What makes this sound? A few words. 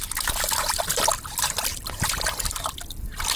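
mud squelching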